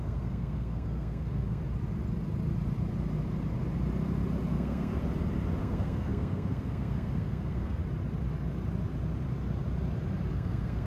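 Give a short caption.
Steady low rumble of a scooter riding through city traffic, with other vehicles around it.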